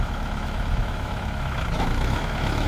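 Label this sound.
tractor engine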